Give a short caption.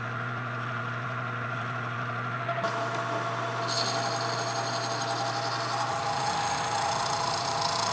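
A metal lathe runs with a steady hum while a hand file rasps against the spinning bronze hub.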